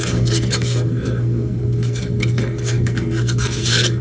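An accordion-folded strip of patterned paper being handled and flexed between the fingers: faint paper rustling and light ticks, over a steady low hum.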